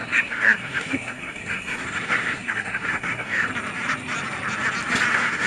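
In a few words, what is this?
animal chorus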